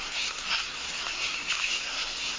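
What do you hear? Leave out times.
Footsteps crunching through a thin layer of fresh snow at a steady walking pace, with a few sharper clicks.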